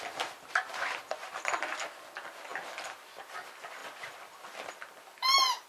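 A terrier rooting and snuffling in a blanket at a rubber squeaky toy, with soft rustling, then one loud squeak from the toy near the end that rises and falls in pitch.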